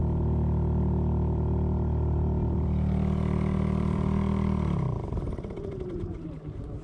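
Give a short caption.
Small outboard motor running at steady revs, pushing a rowing boat along.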